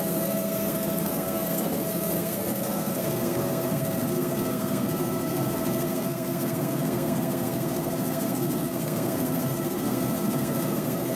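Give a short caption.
Helicopter engine and rotor running loud and steady, heard from inside the cabin as it lifts off and climbs away, with a steady whine over the rotor noise.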